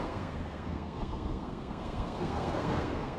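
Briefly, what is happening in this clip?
Small waves breaking and washing up a sandy shore.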